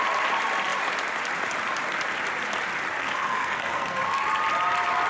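Audience applauding steadily and loudly, with a few voices calling out in the crowd.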